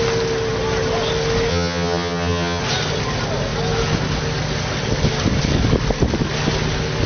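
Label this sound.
outboard motor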